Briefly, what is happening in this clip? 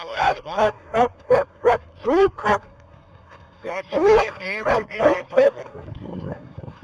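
Police K9 barking and yelping in repeated short runs of loud, arching barks.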